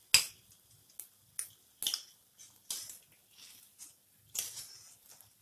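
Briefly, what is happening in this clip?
Wheat-flour (atta) pua batter deep-frying in hot oil.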